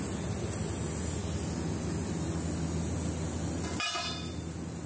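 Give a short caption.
Steady hiss and low hum from a gas stove burner under a pot of steaming jackfruit.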